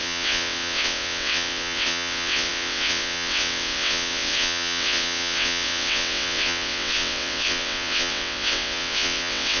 field irrigation system ... parabolic ... Bauer SR 140 ultra sprinkler ... to Bauer Rainstar E irrigation unit ... standing next to the sprinkler ... bless ...
Yorkshire and the Humber, England, United Kingdom